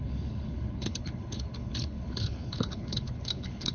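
A 3/8-inch ratchet with a 14 mm socket clicking as it swings back and forth, backing out a starter mounting bolt. The clicks are sharp and irregular, several a second, and start about a second in, over a low steady rumble.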